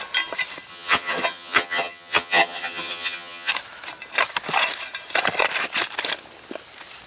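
A small shovel digging into forest soil: irregular sharp chops and scrapes as the blade bites into the earth and loose dirt is scooped out.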